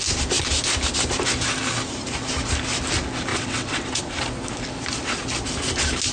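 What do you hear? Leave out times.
Supermarket ambience with a steady low hum and the crinkle and clicks of plastic food packs being handled.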